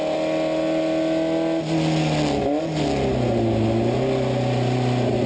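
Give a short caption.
Puma race car's engine heard from inside the cockpit under hard acceleration. Its note climbs slowly and steadily.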